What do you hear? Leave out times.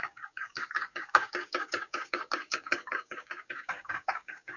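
A fork beating eggs and milk in a paper bowl.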